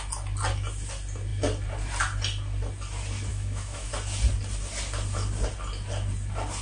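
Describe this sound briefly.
Close-up mouth sounds of crispy battered fried chicken being bitten and chewed.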